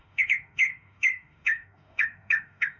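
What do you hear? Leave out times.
Yellow-vented bulbul calling.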